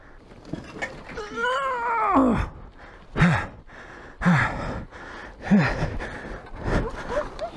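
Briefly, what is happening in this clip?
A person breathing hard in ragged gasps.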